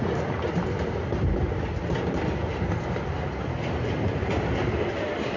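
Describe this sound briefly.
Miniature park train rolling along its track, heard from aboard: a steady rumble with repeated clacks from the rail joints.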